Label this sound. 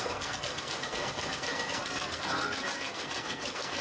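traction engine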